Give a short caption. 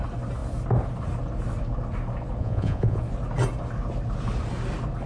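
Knocks on a cutting board as a whole butternut squash is set down and a chef's knife is picked up.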